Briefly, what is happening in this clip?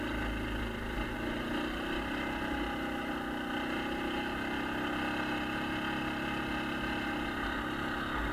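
1996 Yamaha Kodiak ATV's single-cylinder four-stroke engine running steadily as the machine rides along.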